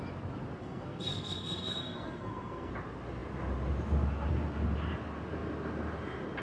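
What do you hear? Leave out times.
Outdoor traffic noise: a steady rumble of passing vehicles.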